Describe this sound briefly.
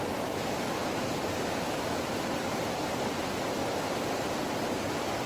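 Steady rushing noise of a waterfall, even and unbroken.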